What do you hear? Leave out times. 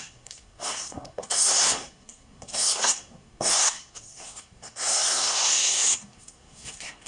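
Blade of a replica Benchmade 535 Bugout folding knife slicing through a sheet of paper: about ten short cutting strokes.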